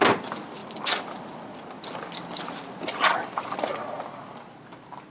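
Plastic wheelie bins being knocked and handled: one sharp bang just after the start, a second knock about a second in, then scattered smaller clatters and rustles as the bins are searched.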